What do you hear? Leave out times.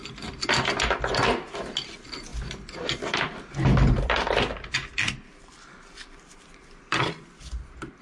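Steel saw chain and guide bar of a chainsaw clinking and rattling on and off as they are taken off the saw and handled on a wooden workbench, with a few louder knocks.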